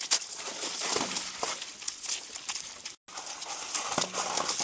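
Curly pony's hooves clopping along a snowy, muddy trail while the harness and driving cart rattle and jolt over bumpy ground. The sound cuts out for an instant about three seconds in.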